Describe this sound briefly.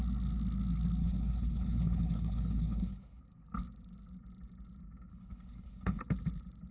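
Motorboat under way, its engine running steadily.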